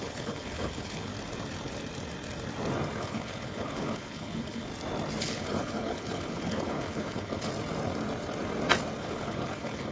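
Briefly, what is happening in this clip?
Handheld gas torch flame hissing steadily as it heats a bent steel wire.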